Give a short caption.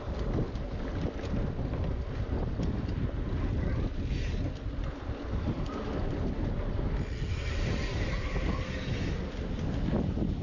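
Wind buffeting the microphone of a camera riding on a mountain bike at race pace, a steady rumble broken by frequent short clatters and knocks from the trail.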